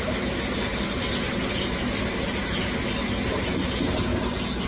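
Kitchen sink tap running as hands are washed under it, a steady rush of water that stops about four seconds in.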